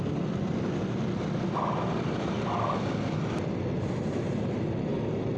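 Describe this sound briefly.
Steady running noise of a motor scooter being ridden at a moderate speed among other motorcycles in traffic, engine and road noise together.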